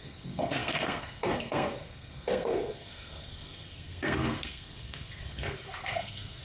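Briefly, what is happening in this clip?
A spoon stirring rice and water in an aluminium pot on a gas stove, with the pot handled on the burner grate.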